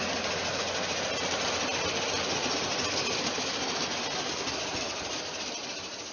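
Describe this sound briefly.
Live-steam G-scale model locomotive pulling freight cars: rapid steam chuffing and hissing with wheels clattering over the rails.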